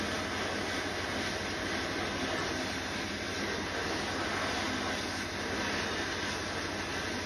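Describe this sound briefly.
Sandblasting cabinet in use: a steady, unbroken hiss of compressed air and abrasive blasting from the nozzle, with a low hum underneath.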